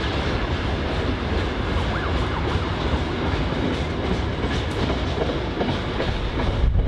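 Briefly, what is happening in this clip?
Freight train wagons rolling past on the track, a steady loud rumble of steel wheels on rail.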